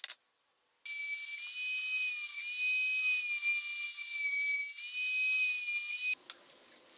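Trim router with a round-over bit running and cutting an edge: a loud, high-pitched whine whose pitch wavers slightly, starting about half a second in and cutting off abruptly about six seconds in. A sharp click comes just before it, and quiet scratching of hand sanding follows near the end.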